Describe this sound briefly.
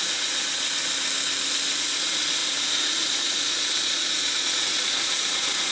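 Belt grinder running with a 5160 spring-steel blank pressed against the belt: a steady grinding hiss over the motor's hum. The hum dips and recovers a few times as the pressure on the blade changes.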